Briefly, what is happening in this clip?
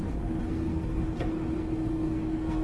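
Interior running sound of a 103 series electric train, taken in motor car MoHa 103-385 above its traction motor: a steady rumble of wheels on rail with a humming motor-and-gear tone.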